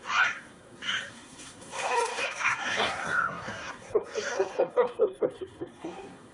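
A baby laughing: squeals, then a quick string of belly-laugh 'ha-ha's about four seconds in.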